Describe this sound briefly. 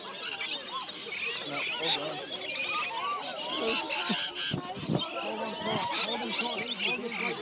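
A flock of rainbow lorikeets screeching and chattering at close range, many short rising and falling calls overlapping without a break as the birds crowd around bowls of nectar.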